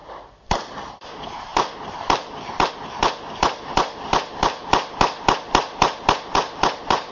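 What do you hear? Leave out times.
Pistol gunshots, each with a short echo.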